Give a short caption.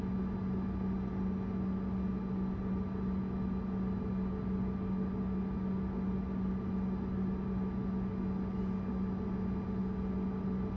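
Steady cabin drone of a CRJ-200 regional jet standing still with its rear-mounted General Electric CF34 turbofans at idle: a loud low hum with a constant thin whine above it.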